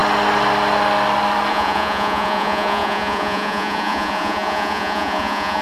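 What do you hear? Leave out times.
Scale AS-350 700-size RC helicopter in flight, its drivetrain and rotors making a steady whir with several steady tones.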